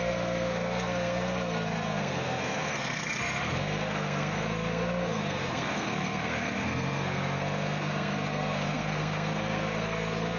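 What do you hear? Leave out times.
Off-road Jeep's engine running under load, heard from inside the cabin, its pitch rising and falling as the driver works the throttle on a rough track.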